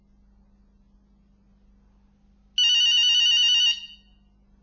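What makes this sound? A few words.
telephone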